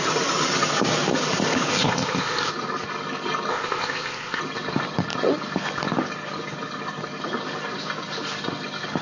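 Sausage patties frying in hot grease: a steady sizzle with sharp pops of grease, the sizzle cutting off suddenly about two seconds in. After that, only scattered pops and clicks over a quieter background.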